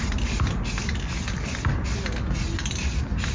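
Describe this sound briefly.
Rust-Oleum camo aerosol spray paint can hissing in many short repeated bursts as a base coat is sprayed on, with a few sharp clicks in between.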